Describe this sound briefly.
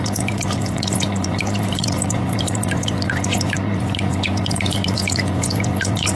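Aquarium air bubbler, its bubbles popping and plopping in a stream of small drips, over the steady vibrating hum of a fish tank filter.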